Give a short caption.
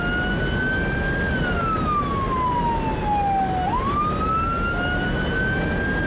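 Fire department response vehicle's siren on a slow wail, heard from inside the cab.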